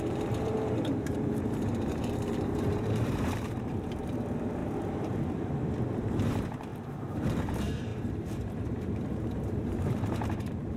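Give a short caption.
Road noise inside a vehicle's cab driving on a gravel road: a steady rumble of tyres and engine.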